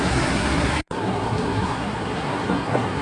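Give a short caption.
City street traffic.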